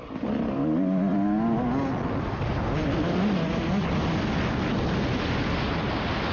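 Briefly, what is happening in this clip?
Yamaha YZ 144's two-stroke single-cylinder engine revving under load on a motocross ride, its pitch climbing and dropping as the throttle opens and closes and the gears change.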